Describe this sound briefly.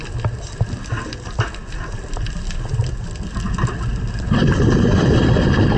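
Scuba regulator breathing underwater.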